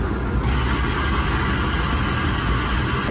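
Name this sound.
ambient noise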